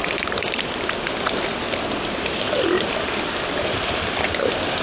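Steady hiss of surf and wind, with a patter of small clicks about half a second in. Two brief, low, falling calls from northern elephant seals come about three seconds in and near the end.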